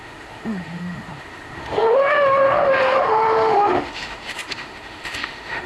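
African elephant trumpeting in anger while charging: one loud call of about two seconds, starting about one and a half seconds in, with a second call beginning near the end. A shorter, lower call comes about half a second in.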